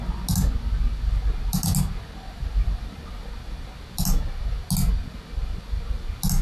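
Computer mouse clicks, about six separate clicks spaced a second or so apart, with a quick double click about one and a half seconds in.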